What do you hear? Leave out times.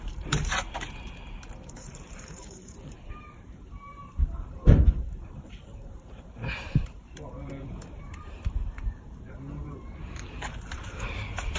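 Hands handling small objects: a few knocks and taps.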